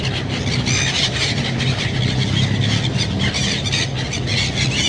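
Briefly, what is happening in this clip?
A large flock of gulls calling continuously, many overlapping high squealing cries, over a steady low hum.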